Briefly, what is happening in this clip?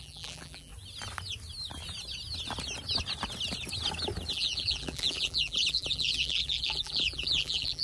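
Chicks and young chickens peeping in short, high calls.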